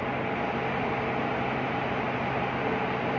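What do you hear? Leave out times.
Steady machinery drone of a ship's engine room, an even noise with a constant low hum and a few steady tones above it, no single machine standing out.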